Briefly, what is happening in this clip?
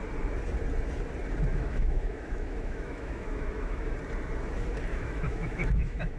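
Four-wheel-drive vehicle crawling along a rough dirt canyon trail, heard from inside the cab: a steady low engine and drivetrain rumble, with a few knocks from bumps in the track.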